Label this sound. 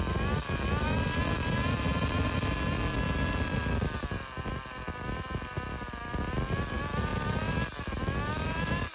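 model engine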